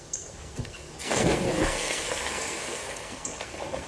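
A person jumping off a diving board into a swimming pool: a couple of light knocks from the board, then a big splash a little over a second in, with the water washing and settling after it.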